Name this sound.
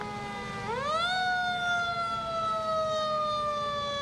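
siren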